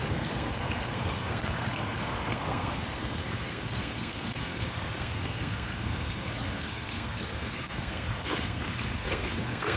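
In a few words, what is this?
insect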